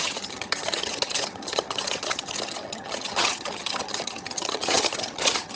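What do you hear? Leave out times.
A small wrapper crinkling in the hands as it is worked open, in irregular crackles.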